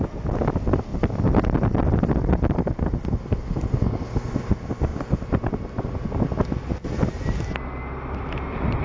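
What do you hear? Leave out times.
Wind rushing and buffeting on the microphone from a moving car, with the car's road and engine noise beneath.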